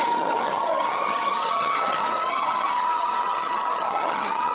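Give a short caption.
Audience cheering and shouting, with long high-pitched held cries sustained over the crowd noise.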